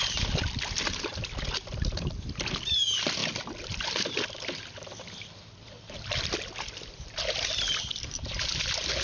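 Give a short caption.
Water splashing and sloshing in a plastic kiddie pool in irregular bursts as a boxer dog stomps and paws after a ball in it. A bird gives a short falling chirp a few times.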